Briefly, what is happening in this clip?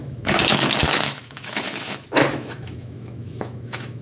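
A deck of tarot cards being shuffled in the hands.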